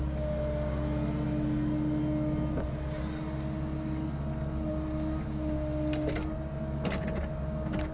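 Cat 306 mini excavator's diesel engine and hydraulics running steadily, a constant whine over the low engine rumble. A few sharp knocks about two-thirds of the way through and again near the end as the arm works.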